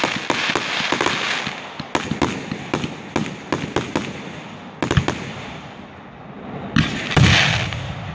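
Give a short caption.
Aerial fireworks going off: a rapid string of launch thumps and bursting shells in quick succession.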